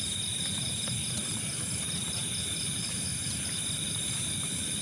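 A night chorus of crickets and other insects: a steady high-pitched trill with evenly repeating chirps beneath it.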